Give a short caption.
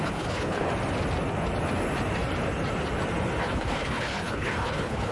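Steady, loud rush of airflow over a camera mounted under the belly of a radio-controlled Mibo A-10 Warthog model jet in flight, mixed with the running of its jet turbines.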